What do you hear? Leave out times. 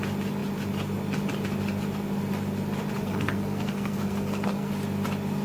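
A crumpled paper napkin dabbed against a gouache painting on paper to stipple on white paint, making faint light taps at irregular intervals over a steady low hum.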